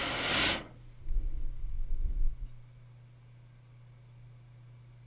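A short breathy hiss at the start, a few soft low bumps, then only a faint steady low hum.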